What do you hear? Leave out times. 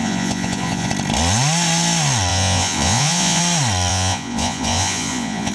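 Husqvarna 395XP 94 cc two-stroke chainsaw, fitted with a four-foot bar on an Alaskan chainsaw mill, running steadily as it rips a slab lengthwise through a log.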